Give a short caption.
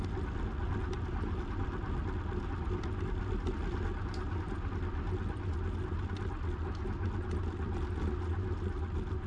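Steady rushing rumble of a bicycle ride: wind on the microphone and tyres rolling on the path, deepest in the low end and unbroken throughout.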